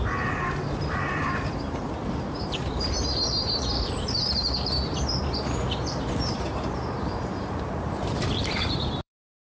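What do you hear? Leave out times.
European starling calling.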